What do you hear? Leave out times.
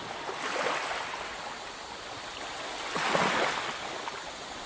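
Small sea waves washing onto a beach.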